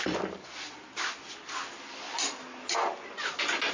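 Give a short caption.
Wooden offcuts and boards being handled, stacked and set down, giving scattered sharp knocks and clacks of wood against wood and metal at irregular intervals.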